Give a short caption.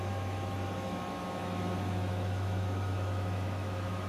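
York screw chiller with a variable-speed drive running: a steady low hum with several steady whining tones above it from the screw compressor and drive.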